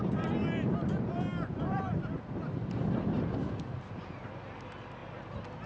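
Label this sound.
shouting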